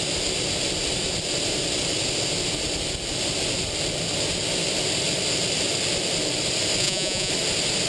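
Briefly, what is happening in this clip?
Aero L-29 Delfín jet trainer in flight, heard from inside the cockpit: its Motorlet M-701 turbojet running steadily under a loud, even rush of air, with a thin steady whine running through it.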